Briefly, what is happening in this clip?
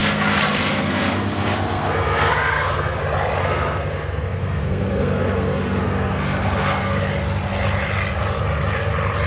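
P-51D Mustang's Packard Merlin V-12 engine making a loud, fast pass.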